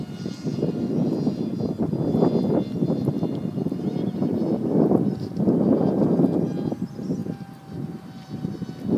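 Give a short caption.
Multiplex Funjet Ultra RC jet's electric motor and pusher propeller whining as the model flies passes, the pitch sliding down and up as it comes and goes. Surges of low rushing noise come and go through it.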